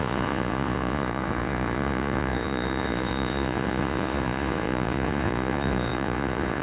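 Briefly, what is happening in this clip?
Steady, loud rush of wind and road noise from a moving motorcycle in city traffic, picked up by a handlebar camera microphone with no noise suppression.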